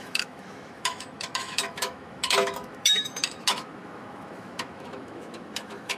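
Scattered metal clicks and knocks of a tool being handled and set against a steel axle housing, with a brief ringing metallic clink about three seconds in.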